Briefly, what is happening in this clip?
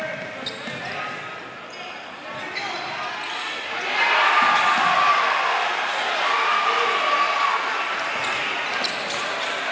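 Live basketball game sound in a large gym: a basketball bouncing on the hardwood court under the steady hubbub of crowd voices.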